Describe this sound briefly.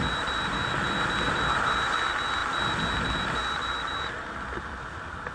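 Wind buffeting the microphone of a skydiver flying under an open parachute canopy, a steady rushing with low rumble that swells and eases several times.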